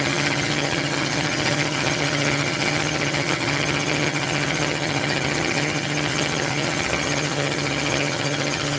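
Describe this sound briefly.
A machine running steadily, a constant mechanical drone with a regular low pulse.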